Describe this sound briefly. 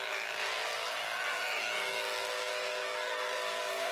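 Corded electric dog-grooming clipper running steadily as it shaves a small dog's coat.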